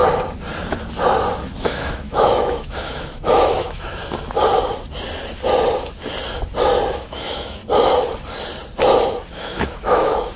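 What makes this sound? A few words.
breathing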